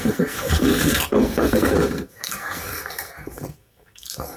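Foam takeout container rubbing and squeaking as a hand lifts food out of it. Near the end comes a short sharp bite into a piece of fried food.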